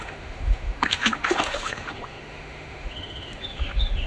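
Water splashing in two short bouts about a second apart, a hooked brook trout thrashing at the surface as it is landed. Faint high chirps follow in the second half.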